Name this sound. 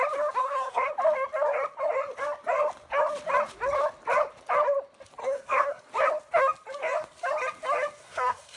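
puppy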